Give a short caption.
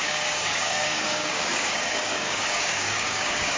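Handheld electric angle grinder running steadily against the edge of a granite slab, with a high, even whine.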